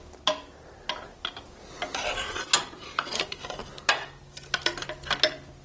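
Thin steel pipe and its fittings being worked into place on a diesel engine: irregular metal clicks, taps and scraping as the tube knocks and rubs against the engine's castings.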